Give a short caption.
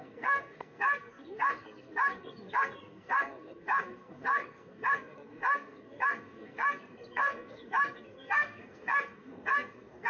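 Belgian Malinois barking steadily at the helper hidden in the blind, in the hold-and-bark of IPO protection work.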